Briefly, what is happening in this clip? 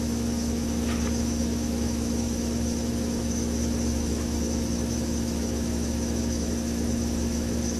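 Steady mains hum, low and even, with a thin high whine above it and a few faint clicks.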